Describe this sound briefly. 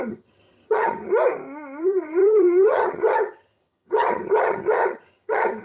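A large black dog barking at close range in quick clusters of two or three sharp barks. Between the clusters it howls with a warbling, up-and-down pitch.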